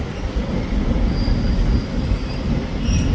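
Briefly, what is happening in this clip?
Container freight train rolling past: a steady rumble of wagons on the rails, with thin high-pitched squeals coming and going.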